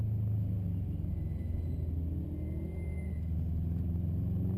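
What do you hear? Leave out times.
Subaru flat-four engine heard from inside the cabin, pulling hard through the gears.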